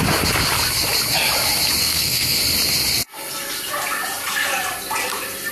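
Pool water splashing and running off a swimmer as he climbs out over the pool edge. About halfway through, the sound drops suddenly to a quieter background.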